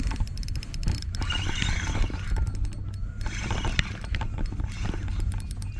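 Fishing reel being cranked while a fish is brought in: irregular clicks and rattles over a steady low hum.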